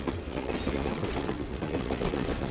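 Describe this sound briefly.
Train rolling past, its wheels clacking over the rail joints: a steady rumble with frequent, uneven clicks that keeps on without a break.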